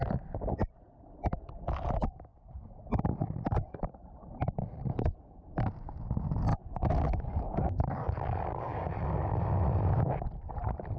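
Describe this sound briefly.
Water rushing and gurgling through the AquaDuck water-coaster flume, heard close up by a GoPro being swept and tumbled along in it, with many irregular sharp knocks as the camera strikes the slide.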